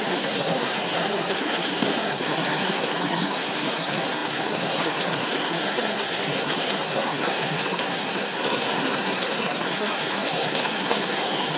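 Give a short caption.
Fast water rushing through a narrow rocky stream channel, a steady hiss of rapids.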